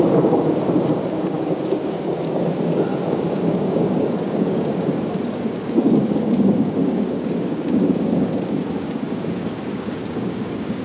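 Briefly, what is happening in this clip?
Steady rain hissing.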